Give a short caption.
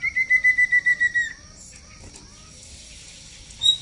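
Common iora (cipoh) singing: clear whistled notes, several sliding sharply downward, broken up by three fast rattling runs of repeated notes, in bursts with short pauses between.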